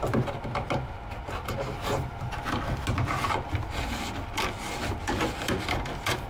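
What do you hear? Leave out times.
12/2 Romex cable being pushed into a plastic two-gang electrical box: the sheathed cable and wires rubbing and scraping against the plastic.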